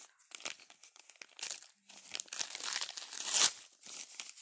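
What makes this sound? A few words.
paper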